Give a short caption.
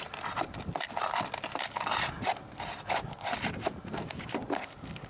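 Flat steel pry bar scraping and prying under asphalt roof shingles, with many irregular sharp clicks and scrapes as the roofing nails are worked loose.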